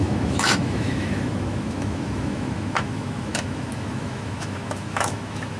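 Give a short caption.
A few sharp clicks and taps as a small phone LCD display and its parts are handled on a workbench.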